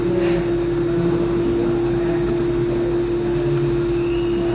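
A steady electrical hum, one even tone with faint room noise beneath it, on a quiet recording.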